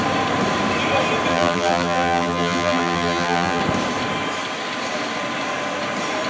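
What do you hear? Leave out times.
Steady drone of an electric blower fan keeping an inflatable arch inflated, with a thin constant whine.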